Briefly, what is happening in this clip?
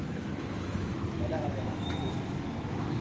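Street ambience of road traffic.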